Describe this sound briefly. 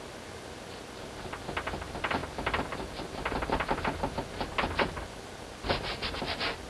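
Acrylic paintbrush dabbing and stroking quickly on a stretched canvas.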